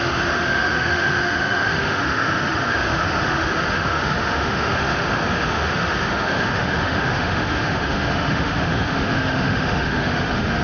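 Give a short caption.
Suzuki GSR600's inline-four engine running hard on a track lap, its pitch slowly rising and falling with the revs, under a steady rush of wind noise.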